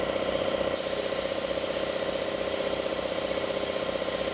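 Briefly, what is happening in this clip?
Air compressor running steadily, with a hiss of compressed air from the spray setup that is on most of the time and cuts out briefly several times.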